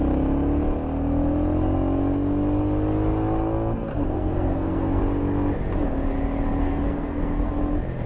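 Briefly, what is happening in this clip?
Royal Enfield Hunter 350's single-cylinder engine heard from the saddle while riding.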